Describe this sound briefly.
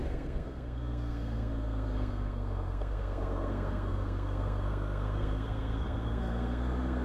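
Adventure motorcycle engine pulling at low revs while riding a trail, its pitch rising and falling gently with the throttle, over a steady rushing noise.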